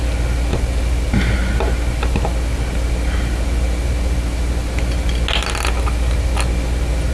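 Light clicks and taps of needle-nose pliers and a small plastic super glue bottle being handled while a sewing needle is worked into the clogged glue nozzle, with a quick cluster of sharper metallic clicks about five and a half seconds in. A steady low hum lies underneath.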